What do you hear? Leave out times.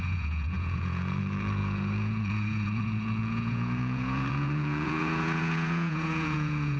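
190cc single-cylinder four-stroke pit bike engine at speed, its pitch rising under acceleration and falling off into corners, with sudden short breaks in pitch several times as it changes gear. Wind rush on the microphone over the engine.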